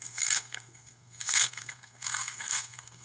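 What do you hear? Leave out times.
Graphite pencil being twisted in a Fiskars designer flip handheld plastic sharpener.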